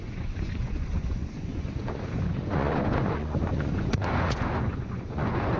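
Wind rushing over a helmet-mounted action camera's microphone at speed, over the rumble of mountain bike tyres rolling down a leaf-covered dirt trail. The rush swells twice, and a few sharp clicks come a little past the middle.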